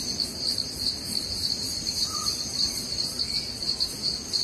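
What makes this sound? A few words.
insects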